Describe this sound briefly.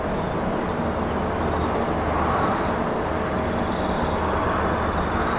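Comeng electric multiple unit rolling slowly toward the listener over the points, a steady low hum and rumble with a faint steady whine.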